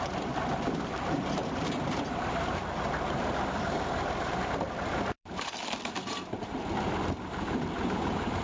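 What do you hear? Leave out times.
Weimer HN200 firewood processor running under load, cutting and splitting logs: a loud steady machine drone with wood cracking and crushing through it.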